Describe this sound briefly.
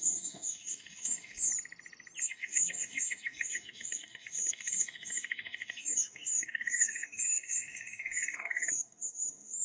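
Canary chicks begging to be fed.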